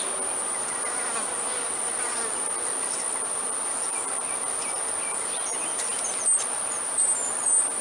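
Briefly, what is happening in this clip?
Steady, high-pitched insect trill.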